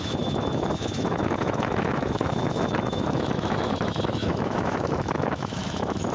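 Steady, loud running noise of a moving auto-rickshaw heard from on board, its small engine droning under wind and road noise, with city traffic around.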